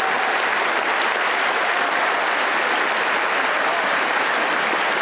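A large crowd applauding, a dense steady clatter of many hands clapping.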